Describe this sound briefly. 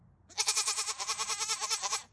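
A goat bleating: one short bleat.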